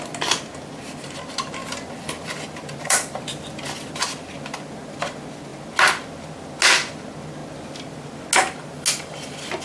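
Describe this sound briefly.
Paperboard kit panels being folded, creased and pushed into place by hand: about fifteen sharp snaps and taps of card against card at irregular intervals, with soft rustling of the card between them.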